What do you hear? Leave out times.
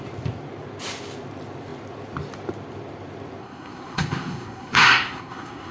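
Knife cutting watermelon rind on a wooden cutting board: scattered light cuts and taps.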